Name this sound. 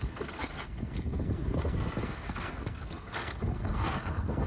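wind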